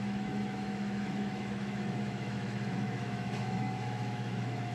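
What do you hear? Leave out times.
Hydraulic oil press running steadily: its electric motor and hydraulic pump give a constant low hum while the press squeezes cocoa butter out.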